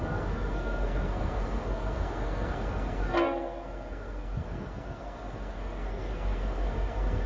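Approaching diesel locomotives rumbling low, with one brief horn blast about three seconds in; the rumble grows louder near the end as they draw closer.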